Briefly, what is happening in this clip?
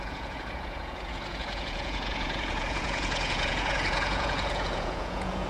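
Class 47 diesel locomotive hauling a train of loaded flat wagons passes by.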